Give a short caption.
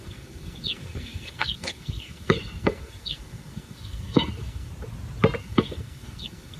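A basketball bouncing on hard ground: single sharp bounces at uneven intervals as it is dribbled and shot.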